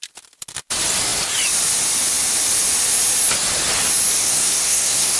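A few light knocks of wood being handled, then about a second and a half in a table saw starts and runs with a loud, steady noise as a rough walnut board is pushed along the sled toward the blade.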